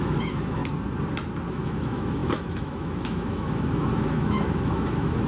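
A steady background hum, with scattered small clicks and squeaks as seven-week-old French Bulldog puppies scamper and tussle on a blanket.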